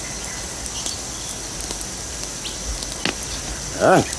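A short pitched vocal call that rises and falls, about four seconds in, over a steady faint high hiss of outdoor ambience. A single sharp knock comes about a second before it.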